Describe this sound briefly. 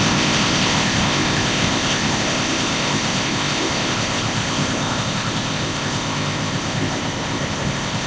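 An electric workshop machine's motor running steadily at a loud level.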